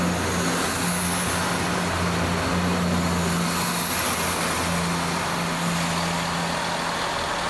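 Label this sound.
diesel train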